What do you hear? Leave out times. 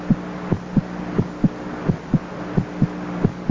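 Human heartbeat at a normal resting rate: paired lub-dub thumps, a little under 90 beats a minute, with a steady low hum underneath.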